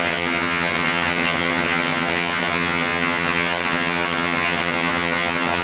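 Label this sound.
stream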